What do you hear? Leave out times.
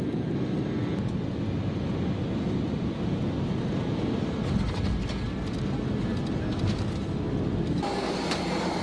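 Jet airliner noise: the steady rumble of the cabin.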